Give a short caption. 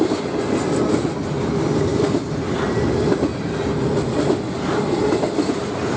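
Double-stack intermodal well cars of a CSX freight train rolling past: a loud, steady rumble of steel wheels on rail with scattered clacks.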